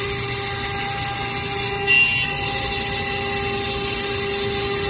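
Water-cooled spindle of a KT-1325 CNC router running and cutting into a wooden board: a steady whine over the hiss of the cut, briefly louder about two seconds in.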